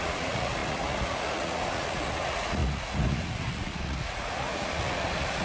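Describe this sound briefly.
Wind gusting on the microphone in irregular low rumbles, over a steady wash of ocean surf.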